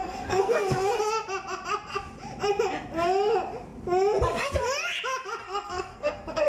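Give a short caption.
A baby laughing hard in repeated fits of high-pitched belly laughter, one burst after another with short breaks between.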